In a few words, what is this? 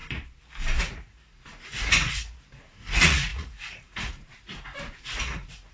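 boxing punches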